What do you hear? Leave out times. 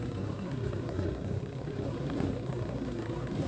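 Sonalika DI-60RX harvester's diesel engine and machinery running steadily under load.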